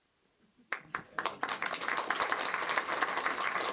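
Audience applause: near silence for about a second, then a few scattered claps that quickly swell into steady clapping.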